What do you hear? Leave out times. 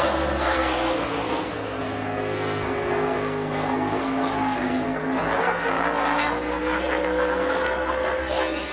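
Winged sprint car's V8 engine at speed on a paved oval during a qualifying lap.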